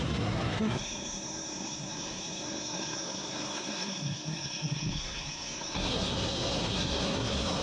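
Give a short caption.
Whitewater rapids rushing over rocks: a loud, steady rush of churning water.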